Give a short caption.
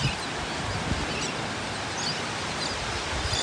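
A flock of terns and gulls calling over gentle surf.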